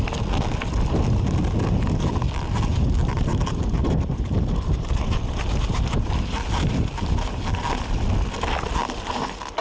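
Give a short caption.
Mountain bike riding fast down a dirt singletrack: tyres rumbling over the trail and the bike rattling over bumps, with wind buffeting the microphone.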